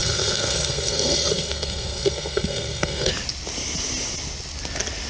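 Pork belly in sauce sizzling in a frying pan, a soft high hiss that swells and fades, with one sharp crack about two and a half seconds in and a few faint ticks.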